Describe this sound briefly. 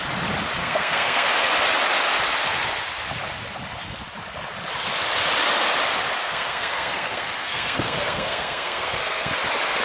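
Small waves washing onto a sandy shore.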